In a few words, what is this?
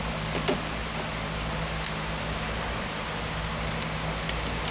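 tractor parts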